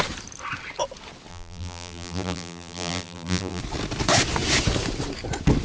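Irregular rustling and clicking of fishing tackle being handled in a boat, with several sharper knocks, the loudest in the last third.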